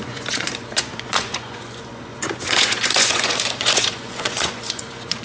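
Plastic bag of shredded cheese crinkling as it is handled, a run of short crackles that is busiest a little past halfway.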